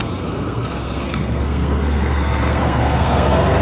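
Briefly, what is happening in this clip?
Street traffic.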